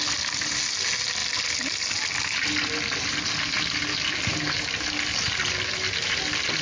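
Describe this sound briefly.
Fish frying in hot oil in a wok.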